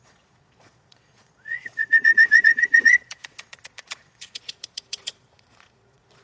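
A bird calling loudly: a quick run of about a dozen high, even notes, then two short bursts of dry clicking rattle.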